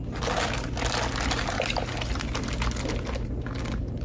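Chopped green peppers and pineapple with their juice tipped out of a plastic bag into a slow cooker crock over pork roasts, the juice pouring and the pieces dropping in.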